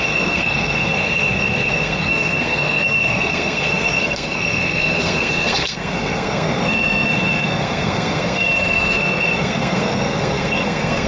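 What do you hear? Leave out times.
Night insects in tropical forest shrilling in a steady, high-pitched chorus.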